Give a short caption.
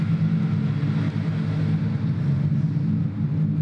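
A loud, steady low drone, engine-like in character, from the dance piece's soundtrack.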